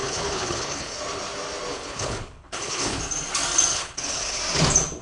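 Cordless drill boring up through the 11-gauge steel tabletop from beneath, its motor and bit running steadily with a high whine. It runs in three stretches, with brief stops about two and a half seconds in and about four seconds in.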